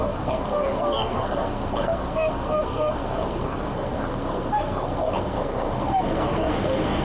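Whooper swans calling on the water: short honking calls from several birds, scattered and overlapping, with a single louder call a little before the end, over a steady low background noise.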